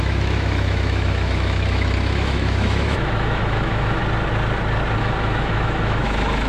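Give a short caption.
Diesel farm tractor engine running steadily under way, its engine speed shifting several times as it manoeuvres.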